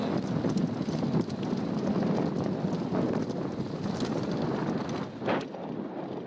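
Wind buffeting the microphone of a camera riding along on a moving bicycle: a steady rushing noise, with two brief louder surges near the end.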